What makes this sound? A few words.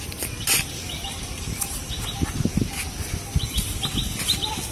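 bird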